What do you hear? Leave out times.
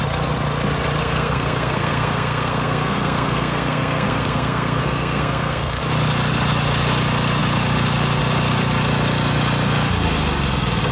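Walk-behind petrol chain trencher's small engine running steadily as its digging chain cuts a trench through lawn soil.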